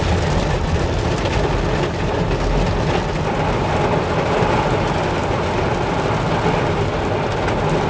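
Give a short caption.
Heavy rain pelting the roof and windshield of a car, heard from inside the cabin as a steady, loud rush.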